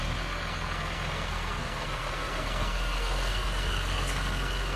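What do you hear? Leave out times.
Scorpion automated side-loader garbage truck running loudly as its hydraulic arm lifts and empties a wheeled cart: a heavy engine rumble with a wavering whine and several sharp knocks.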